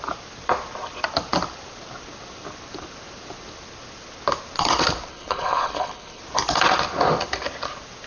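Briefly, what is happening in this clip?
Tech Deck fingerboard being flipped and landed on a plastic box lid and a tabletop: irregular sharp clicks and clacks of the little deck and plastic wheels, some single and some in quick flurries.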